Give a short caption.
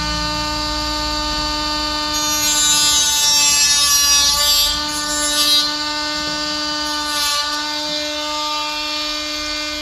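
Small cordless angle grinder running with a steady whine.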